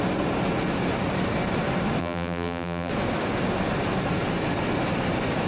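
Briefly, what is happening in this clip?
Weaving looms running at full speed, about 325 picks a minute: a loud, dense, steady mechanical noise with no let-up.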